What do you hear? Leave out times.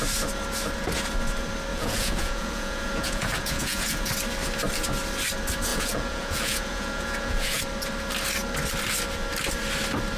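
Handling noises in a small wooden camper as a bed is set up: knocks, clicks and rustling as a quilted foam sleeping mat is laid out and a stuffed sleeping-bag sack is moved.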